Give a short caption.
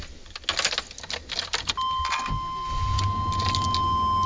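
Keys jangling and rattling.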